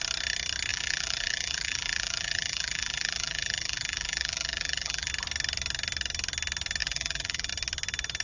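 Freehub of a XeNTiS Mark3 SL rear wheel's XH004 hub freewheeling as the wheel spins on a stand, giving a fast, even ratcheting buzz of pawl clicks that is loud enough to be heard but not obnoxious. The clicks slow slightly toward the end as the wheel loses speed.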